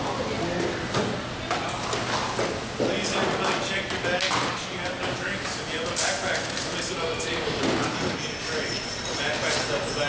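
Indistinct voices echoing in a large hall at an airport security checkpoint, with scattered sharp clicks and knocks through it.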